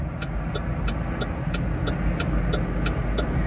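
Steady clicking from a pickup truck, about three clicks a second, while the engine is not running. A low steady hum comes on a moment in. The owner calls it never a good sound.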